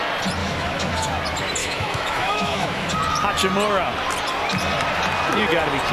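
NBA game broadcast audio played back quietly: steady arena crowd noise, a basketball being dribbled on the court, and a play-by-play announcer talking faintly.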